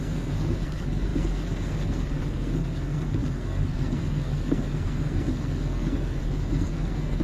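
Car engine pulling steadily uphill, with tyre noise on a wet road and rain on the car, heard from inside the cabin.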